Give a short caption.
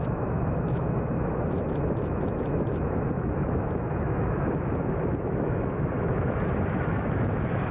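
Rockwell B-1B Lancer's four afterburning turbofan engines at full afterburner on takeoff.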